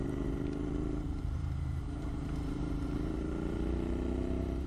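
Motorcycle engine heard from the rider's seat while accelerating. Its pitch drops at a gear change about one and a half seconds in, then rises steadily as it pulls through the next gear, and eases off near the end.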